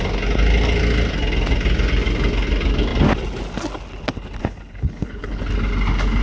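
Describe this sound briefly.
A truck's engine running steadily with a low rumble.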